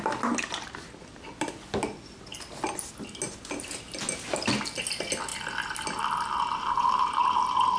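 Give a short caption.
Vinegar being poured from an upturned plastic bottle into a small glass beaker, running in two spells.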